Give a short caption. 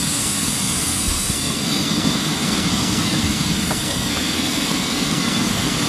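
Live-steam miniature steam locomotive hissing steadily with steam up.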